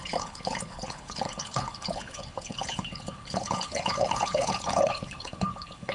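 A thin stream of liquid pouring into a glass beaker already holding liquid, trickling with small splashes and bubbling plinks that crowd together about three and a half to four and a half seconds in.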